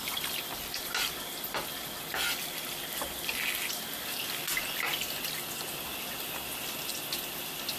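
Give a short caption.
Tap water running steadily from a kitchen faucet's flexible hose onto hands rinsing and rubbing squid, with scattered sharp clicks and splashes from handling the wet squid.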